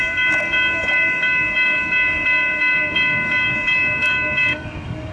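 Railroad grade-crossing warning bell ringing rapidly, about three strikes a second, while the gate arms rise, then stopping abruptly about four and a half seconds in: the train has cleared the crossing.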